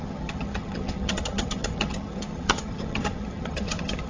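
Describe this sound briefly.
Typing on a computer keyboard.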